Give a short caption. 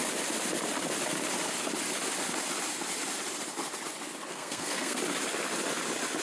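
A sled sliding down a snowy hill.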